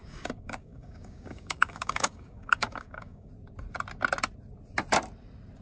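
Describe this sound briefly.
Clear plastic tub of sliced cheese being opened and a slice pulled out: the stiff plastic lid and wrapping crackle and click in irregular quick runs of sharp clicks.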